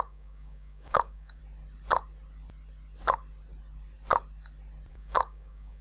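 A steady series of short, sharp clicks, seven in all, about one a second, over a faint steady low hum.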